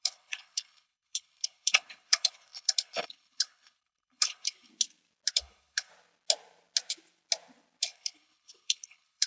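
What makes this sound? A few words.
computer mouse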